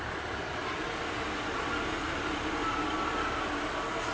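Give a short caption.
Class 150 Sprinter diesel multiple unit approaching and running past the platform.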